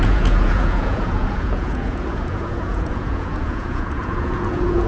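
Outdoor city street ambience: a steady wash of traffic noise. A faint steady tone comes in near the end.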